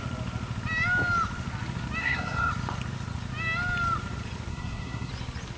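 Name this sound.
animal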